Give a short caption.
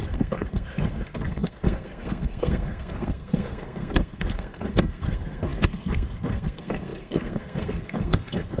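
Footsteps of a person walking quickly over dry desert scrub ground: an uneven run of knocks and scuffs, with the body-worn camera jostling.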